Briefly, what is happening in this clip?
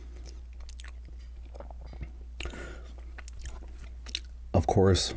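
Close-miked chewing and biting of a chili cheese hot dog in a soft bun: scattered wet mouth clicks and smacks, over a steady low hum.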